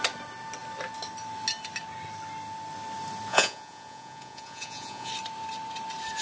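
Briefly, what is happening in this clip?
Light metal clinks and taps as a hand drill is handled and fitted into a stainless-steel clamp bracket.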